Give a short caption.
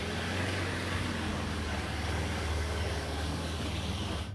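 Off-road 4x4 engines working in low gear as the vehicles crawl up a rutted dirt climb.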